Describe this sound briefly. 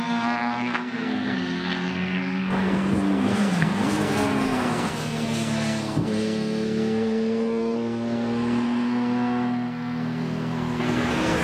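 Historic racing cars' engines at racing speed, one car after another, the revs rising and falling repeatedly through gear changes and braking for corners. The engine note changes abruptly a few times from car to car.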